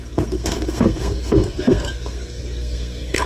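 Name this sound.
knock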